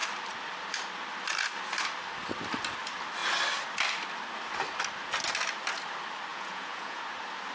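Plastic parts of a disassembled Epson L380 printer clicking, knocking and briefly scraping as they are handled and fitted together, a dozen or so sharp clicks with the loudest knock about four seconds in. The handling stops about two-thirds of the way through, leaving a steady hiss.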